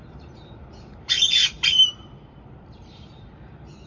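White-bellied caique giving two loud, harsh squawks in quick succession about a second in.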